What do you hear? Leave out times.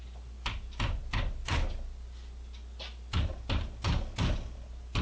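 Sharp knocks on a wooden window frame as the newly installed window is tapped square in its opening.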